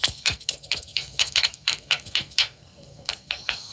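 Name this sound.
massage tools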